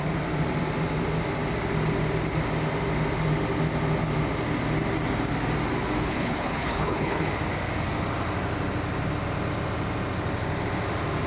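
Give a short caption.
Engine-room machinery of a general cargo ship running.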